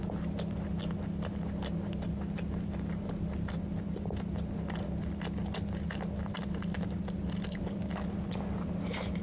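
Close-up mouth sounds of someone biting and chewing a soft chocolate-coated zang zang bao ('dirty bun'), with many small, irregular wet clicks and crackles. A steady low hum runs underneath.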